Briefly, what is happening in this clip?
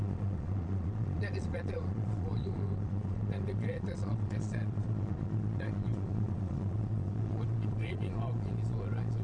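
Steady low drone of a car's engine and road noise, heard from inside the cabin while driving.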